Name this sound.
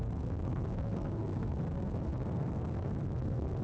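engine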